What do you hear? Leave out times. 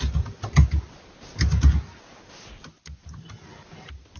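Computer keyboard being typed on.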